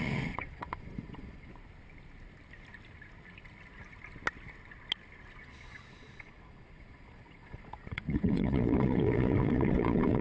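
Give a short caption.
Scuba diver's exhaled bubbles rushing and gurgling past the camera underwater, in several long exhalations with quieter stretches between them.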